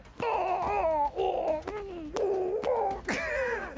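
Men laughing and making long, gliding playful vocal sounds, with a few sharp knocks in between.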